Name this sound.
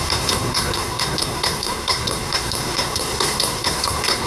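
Stirling engine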